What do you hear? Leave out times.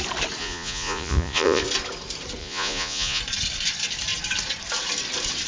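Water trickling and splashing as a wet bamboo fish trap is shaken out over a plastic basin of fish.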